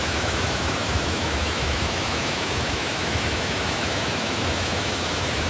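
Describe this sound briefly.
Waterfall pouring onto rocks close by: a loud, steady rush of water.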